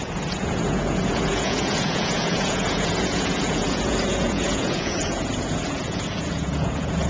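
Motorboat engines running close by with a low steady hum, over water churning in their wake.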